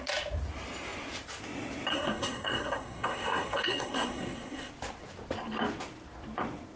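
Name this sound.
hydraulic press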